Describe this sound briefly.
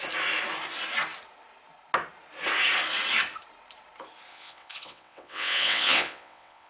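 Hand plane taking shavings off the edges of a freshly glued wooden splice joint, stroke after stroke.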